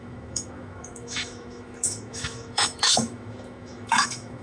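Steel spoon clinking and scraping as curd is spooned into a clay pot of water-soaked rice: a few light, separate clicks, the loudest pair about three seconds in.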